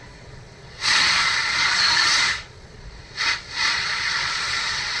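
Blaupunkt Essen car radio hissing with FM static as its tuning knob is turned between stations. A loud burst of hiss comes about a second in and lasts about a second and a half, then two short blips, then a steadier hiss near the end.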